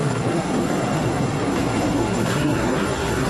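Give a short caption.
Steady running rumble of a Tokyo Metro Ginza Line subway train in motion.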